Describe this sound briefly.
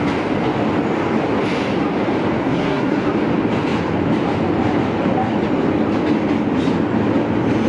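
R-160 subway car running steadily through a tunnel, heard from inside the car: an even rumble of wheels on rail, with scattered clicks as the wheels pass over the track.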